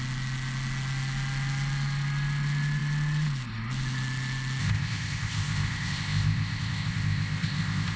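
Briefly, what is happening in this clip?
Motorcycle engine running at a steady cruise on the road, its note rising and falling gently with the throttle.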